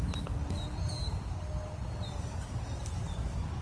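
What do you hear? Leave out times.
Wind rumbling on the microphone.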